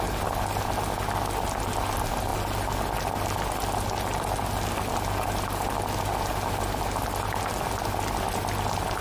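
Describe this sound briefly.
A pot of chilli simmering, bubbling steadily with many small pops as bubbles burst, over a steady low hum.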